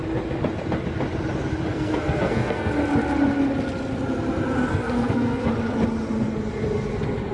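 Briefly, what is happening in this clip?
Tobu 10000-series electric multiple unit train running past at close range, with a loud rumble of wheels on rail and repeated clicks and clacks from the track joints. A motor whine falls steadily in pitch as the cars go by.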